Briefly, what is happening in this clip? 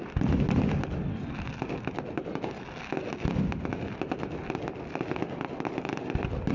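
Fireworks going off: a constant rapid crackling of small reports.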